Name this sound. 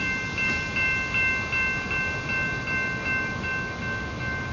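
crossing bell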